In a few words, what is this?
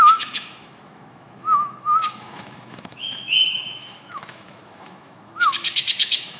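bulbul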